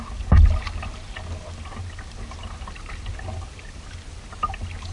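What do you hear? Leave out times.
Kayak being paddled across choppy water.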